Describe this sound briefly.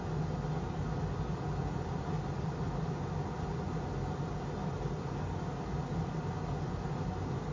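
Steady low machine hum with an even hiss behind it, unchanging throughout.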